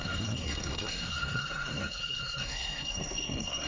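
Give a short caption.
Street vehicle noise.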